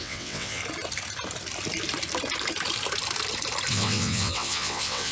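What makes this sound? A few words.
waterfall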